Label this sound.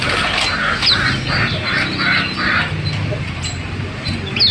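songbird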